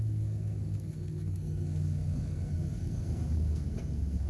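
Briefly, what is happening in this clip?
Low rumble of an airliner rolling out on the runway just after landing, heard inside the cabin, its pitch falling steadily as the plane slows.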